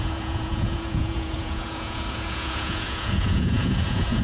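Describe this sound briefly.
Tarot 500 electric radio-controlled helicopter flying, its motor and rotor giving a steady whine while the blade noise sweeps up and down in pitch as it passes back and forth. Low gusts buffet the microphone several times.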